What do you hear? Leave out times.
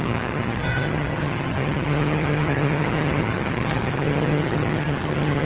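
Steady low engine drone over a constant harbour noise.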